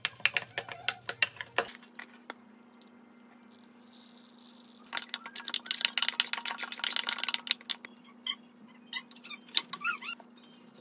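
A metal spoon stirring thick, wet chili-pepper paste in a stainless steel bowl, with quick clicks and scrapes against the bowl. A denser run of stirring comes in the middle, with a few scattered clicks near the end, over a faint steady hum.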